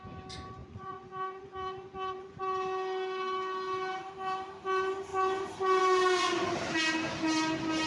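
Rajdhani Express locomotive horn sounding almost continuously as the train approaches at speed. It grows louder, and its pitch drops as the locomotive passes about six and a half seconds in. The rush and clatter of the passing coaches follow.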